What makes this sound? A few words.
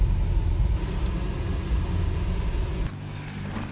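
car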